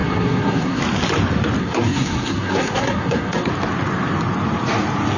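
A handful of short, sharp clicks and taps over a steady outdoor background hiss. The two loudest come about a second and a half and one and a half seconds in, then a quick cluster of four around two and a half to three and a half seconds in, and a last one near the end.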